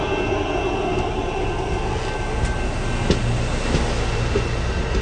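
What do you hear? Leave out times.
Amtrak Superliner bilevel passenger cars rolling past close by: a steady rumble and hiss of wheels on rail.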